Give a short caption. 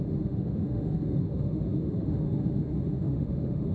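Steady cabin noise of an Embraer 190 airliner in flight, heard from inside the cabin: a dense low rumble of its GE CF34 turbofan engines and the air rushing past the fuselage.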